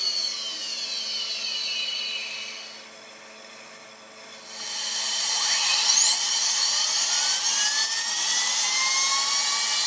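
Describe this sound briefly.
High-speed grinding spindle of a Tripet MUS-100 grinder winding down after being switched off, its whine falling in pitch.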